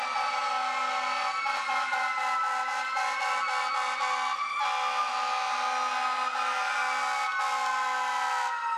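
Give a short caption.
Sirens of fire trucks (Canton Engine 4 and Ladder 2) wailing loudly, several at once, their pitches rising and falling and crossing one another. Underneath runs a steady horn tone that drops out and returns several times.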